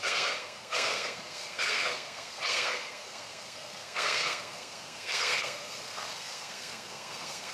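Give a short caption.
South African Railways NG/G16 Beyer-Garratt steam locomotive NG129 chuffing as it works past.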